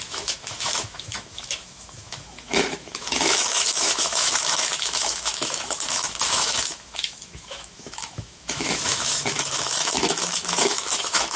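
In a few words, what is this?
snack wrapper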